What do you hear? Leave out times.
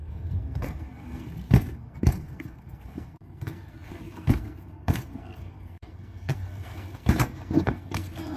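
BMX bike riding on concrete: tyres rolling with a low rumble, broken by a string of sharp clacks and thumps as the bike hits the ground during tricks.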